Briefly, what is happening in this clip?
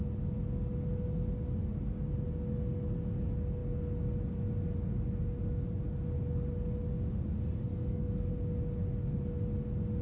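Cabin noise of an Airbus A318 airliner landing: the steady rumble of its jet engines and airflow with a steady hum.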